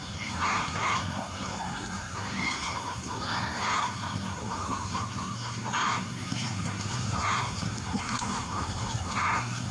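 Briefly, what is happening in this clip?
Poultry calling.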